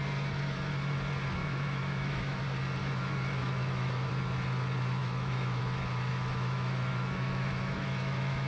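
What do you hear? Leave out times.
Snowmobile engine running steadily at trail-cruising speed, heard on board the sled: an even, continuous drone whose pitch wavers only slightly.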